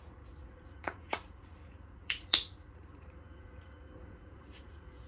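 Plastic flip-top cap of a Palmer's massage cream tube being snapped open: four sharp clicks in two quick pairs about a second apart, the last the loudest, over a faint room hum.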